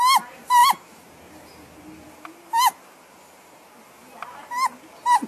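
Great grey owl giving five short, high, squeaky calls at irregular gaps, each rising then dropping in pitch.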